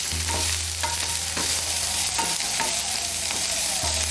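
Shallots, garlic, ginger and curry leaves sizzling in hot coconut oil in a nonstick pan, stirred with a wooden spatula that scrapes and knocks against the pan every half second or so.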